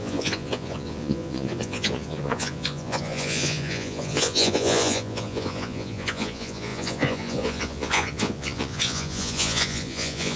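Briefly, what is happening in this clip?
Close-miked eating sounds: crispy fried chicken being bitten and chewed, with a few crunches and smacks louder than the rest.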